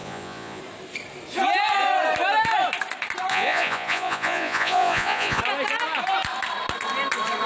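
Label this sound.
table tennis ball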